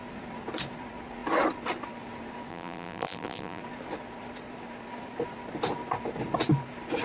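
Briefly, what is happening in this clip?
Wooden jigsaw puzzle pieces clicking and sliding on a tabletop as hands pick up, sort and fit them. There are irregular light clicks and short scraping rustles over a faint steady hum.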